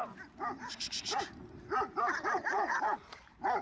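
Dogs barking in a tense stand-off between leashed and loose dogs: about ten sharp barks, a few scattered at first and then a rapid run of barks a little past halfway, with one more near the end.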